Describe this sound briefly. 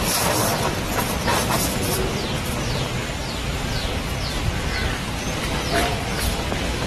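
Gas welding torch on a motorcycle silencer pipe giving a faint steady hiss, with scattered sharp clicks, while birds call faintly, including crow-like calls.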